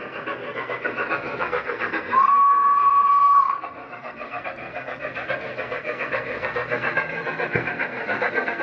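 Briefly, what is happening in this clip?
Model Flying Scotsman's DCC steam sound decoder playing a running steam locomotive through its onboard speakers.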